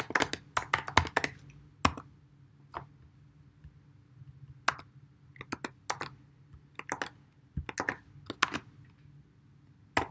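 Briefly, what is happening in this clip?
Typing on a computer keyboard: quick runs of key clicks with pauses between them.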